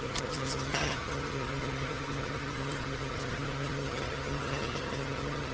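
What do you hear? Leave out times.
Steady low mechanical hum with one constant low tone under a soft noise, the kind a running fan or air-conditioning unit makes.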